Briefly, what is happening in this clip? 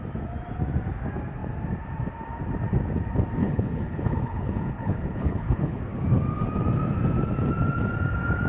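Boeing 757 jet engines spooling up.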